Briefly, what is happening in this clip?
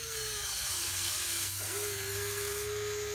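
Wltoys 16800 RC excavator's electric motors and gearboxes whining in short runs as the boom, arm and bucket move while digging, each run starting and stopping abruptly, with the pitch stepping up and down as different motions switch in.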